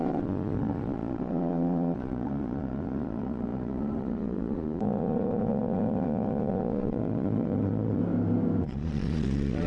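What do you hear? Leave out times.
Sport motorcycle engine heard from on board while riding, held at steady revs in long stretches, with its pitch changing abruptly several times.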